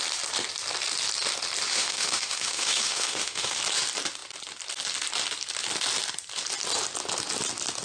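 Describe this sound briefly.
Plastic packaging crinkling and rustling as it is opened and the clear bags of round diamond-painting drills inside are handled; irregular crackling with louder crinkles now and then.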